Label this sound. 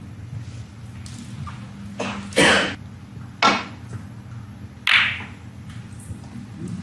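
snooker balls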